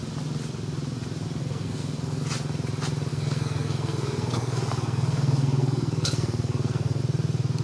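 A low, steady engine drone that grows louder to a peak about six seconds in, then eases slightly, with a few faint high ticks.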